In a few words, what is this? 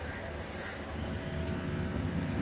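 machine hum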